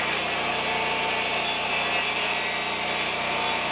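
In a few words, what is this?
table saw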